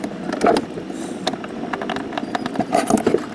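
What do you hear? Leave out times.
Small screws being driven with a hand screwdriver into an aluminium servo bracket: scattered light clicks and taps of metal parts.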